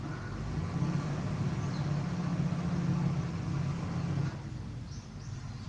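A steady low motor hum that grows louder about a second in and cuts off sharply about four and a half seconds in.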